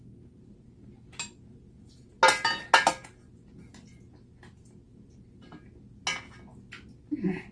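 Metal spoon clinking and scraping in a thin metal pot while food is scooped out: a few sharp clinks with a short ring, the loudest pair about two and a half seconds in and another about six seconds in.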